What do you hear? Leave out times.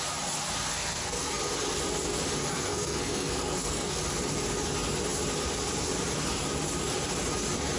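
Gravity-feed paint spray gun hissing steadily as it sprays a coat of paint, with a sharp high hiss of air over a lower rushing noise.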